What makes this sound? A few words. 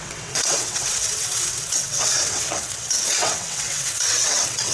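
spatula stirring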